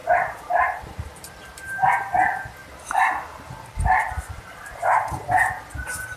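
A dog barking repeatedly, about nine short barks, several coming in quick pairs.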